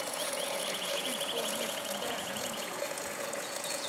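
Outdoor ambience by the water: a rapid high trill of about ten ticks a second for roughly two seconds, over a steady faint hum and faint distant voices.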